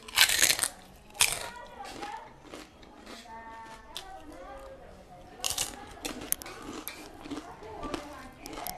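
Close-up eating sounds: a bite into a piece of food and chewing, with loud crunches and mouth smacks, the loudest crunches a second or two in.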